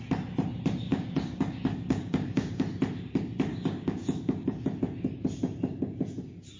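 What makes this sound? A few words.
mallet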